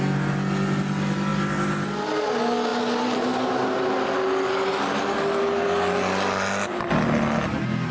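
Koenigsegg V8 supercar engines on a race track, in edited segments. First a steady engine note heard from inside the cabin. About two seconds in, it cuts to a black Koenigsegg driving past trackside, its engine note climbing and then holding, with a rush of noise. Near the end, a strong onboard engine note returns.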